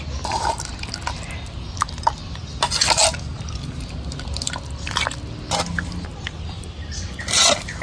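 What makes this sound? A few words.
cooking utensils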